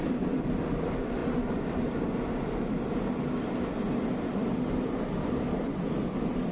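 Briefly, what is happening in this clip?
Interior running noise of a Rusich metro train (81-740/741) moving at a steady speed: an even rumble of wheels and running gear with a steady low hum.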